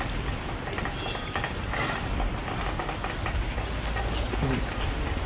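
Steady outdoor background noise with a few faint bird calls.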